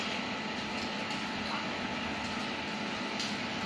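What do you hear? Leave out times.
Beef sizzling on a tabletop grill plate, a steady hiss over a low hum, with a few sharp clicks of metal tongs against the grill.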